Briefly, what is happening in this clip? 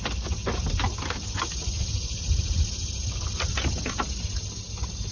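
Plastic dashboard trim bezel of a 2007 Ford Focus being pried loose with a screwdriver and pulled off: scattered clicks and scrapes from the plastic clips and tool.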